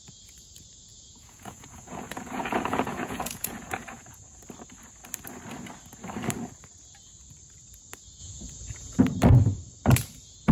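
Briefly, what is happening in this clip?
Steady high-pitched insect chorus over a campfire.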